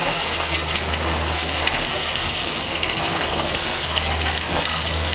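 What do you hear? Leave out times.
Railway track vacuum-cleaning machine running: a steady deep hum under a broad rushing noise.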